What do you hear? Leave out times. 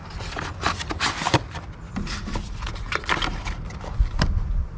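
Irregular clicks, taps and scrapes of rigid packaging boxes being handled and set down on a wooden slatted table.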